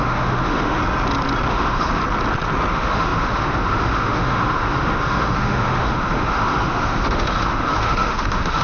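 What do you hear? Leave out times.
Loud, steady road and engine noise of a car cruising on a highway, picked up by a dashcam inside the cabin.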